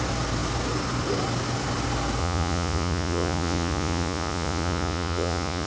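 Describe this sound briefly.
Epson SureColor V7000 UV flatbed printer running a print on a plywood sheet: a steady machine hum and fan noise as the print carriage sweeps back and forth.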